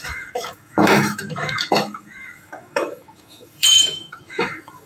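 Wooden spatula stirring cashews frying in ghee in a nonstick pan: scattered light taps and scrapes. Two sharper knocks stand out, about a second in and near four seconds in, the second with a brief metallic ring.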